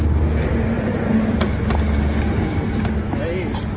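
Boxing gloves smacking focus mitts a few times at an uneven pace, over a steady low rumble.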